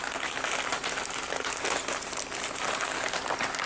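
Plastic and foil packaging crinkling in irregular, soft crackles as a bag of freeze-dried chicken is worked down into a silver Mylar bag.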